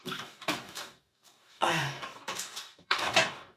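A string of short knocks, clicks and rustles, with a brief low vocal sound about one and a half seconds in.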